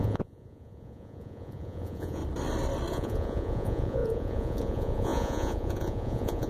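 A semi-truck's engine rumbles steadily, heard from inside the cab as the truck creeps along in stop-and-go traffic. The level drops suddenly less than half a second in, then the rumble builds back up, with brief bursts of hiss about two and a half and five and a half seconds in.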